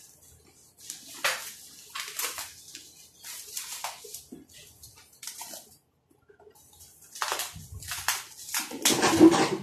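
Plastic wrapping film on a cardboard box crinkling and rustling as it is pulled and torn by hand, in irregular bursts with short pauses and a louder stretch about eight and a half to nine and a half seconds in.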